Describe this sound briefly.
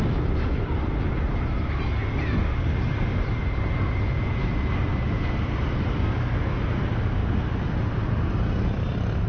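Steady low rumble of road traffic in a city street.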